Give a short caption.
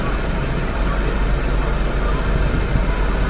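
Steady low rumble of a car's engine and road noise, heard from inside the cabin as the car creeps forward in slow traffic.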